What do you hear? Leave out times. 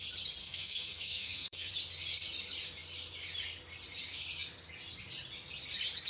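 Lovebirds chattering.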